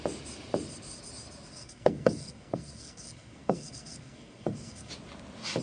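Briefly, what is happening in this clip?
Pen stylus tapping and sliding on the glass of an interactive display board while writing.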